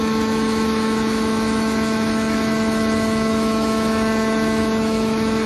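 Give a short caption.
Hydraulic power unit of a scrap-metal baler running under load as the lid cylinder swings the press lid closed: a steady, unchanging hum-whine made of several held tones.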